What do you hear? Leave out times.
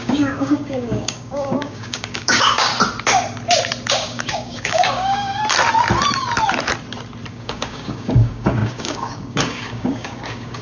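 A young child's voice, with a plastic snack pouch crinkling in short sharp crackles as it is opened and handled.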